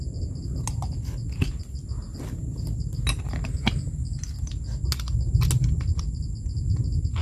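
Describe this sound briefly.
Hand coffee grinder grinding beans.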